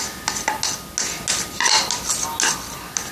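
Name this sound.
plastic toy dishes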